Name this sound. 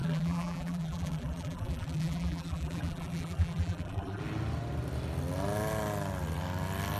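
race car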